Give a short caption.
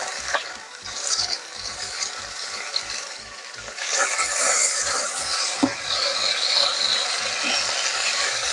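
Chuck roast searing in hot olive oil in an Instant Pot Mini's stainless steel inner pot, sizzling steadily.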